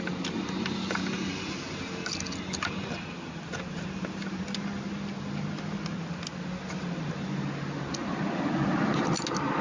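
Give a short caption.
Scattered small clicks and taps of fingers handling the plastic front of an Eonon D5163 car head unit, around its micro SD card slot and touchscreen, over a faint steady hum.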